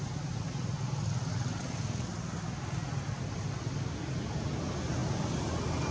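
Steady low rumble with an even hiss above it, with no distinct events.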